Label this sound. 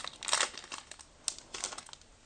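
card pack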